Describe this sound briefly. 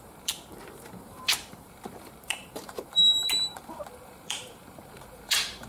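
Hens pecking at close range.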